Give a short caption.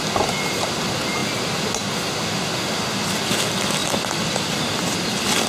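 Footsteps on a forest floor, with scattered sharp cracks and rustles of twigs and dry leaves underfoot, over a steady background hiss.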